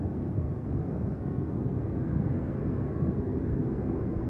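Piston engines of an Avro Lancaster bomber and its escorting Hurricane and Spitfire, a steady low drone as the formation flies over.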